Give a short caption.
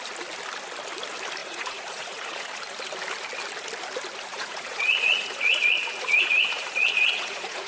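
Running water rushing steadily, with birds chirping over it.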